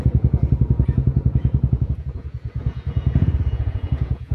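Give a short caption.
A small engine running with a fast, even chugging beat.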